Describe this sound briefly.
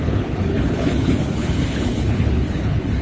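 Double-stack intermodal freight train's well cars rolling past: a steady low rumble of steel wheels on rail.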